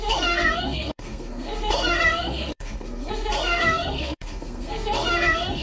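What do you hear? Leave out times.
A toddler saying a cat-like "meow", the same short clip looped over and over.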